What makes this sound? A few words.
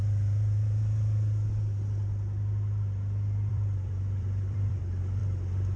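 UTV engine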